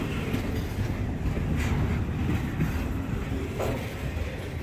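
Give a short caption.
Double-stack intermodal freight train's container well cars rolling past: a steady, loud rumble of steel wheels on rail with occasional clacks and knocks as the wheels cross rail joints.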